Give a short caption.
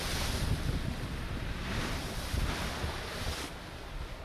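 Chevrolet Silverado driving along a muddy trail, heard through a camera mounted on the truck as loud rushing noise.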